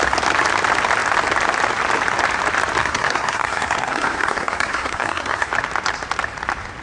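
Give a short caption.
Crowd applauding.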